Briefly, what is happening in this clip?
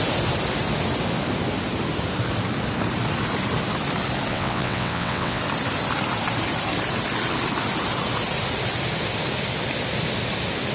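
Water pouring over a small spring-fed waterfall and rushing down a rocky stream below it: a steady, even rush of water.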